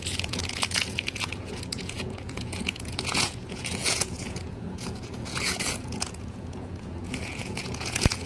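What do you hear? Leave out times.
Plastic wrapper of a trading-card relic pack crinkling and tearing as it is opened by hand.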